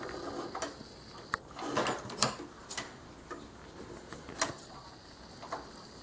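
Fabric rustling and scattered light clicks and taps as cloth is handled at a sewing machine, with a short swell of rustling about one and a half seconds in.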